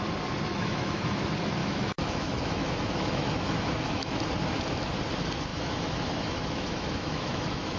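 2003 Dodge Ram 1500's 4.7-litre V8 idling, heard up close in the open engine bay as a steady rushing noise, with a brief dropout about one and a half seconds in. The engine is being run warm so that air can be bled out of the cooling system through the thermostat-housing bleeder.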